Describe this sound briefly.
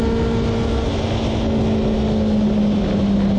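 Motorcycle engine running at highway cruising speed.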